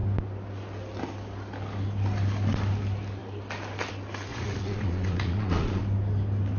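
Plastic stretch wrap on a cardboard box crinkling and crackling as it is slit and pulled with a box cutter, with three sharp clicks, the loudest about 2.5 seconds in. A steady low electrical hum runs underneath.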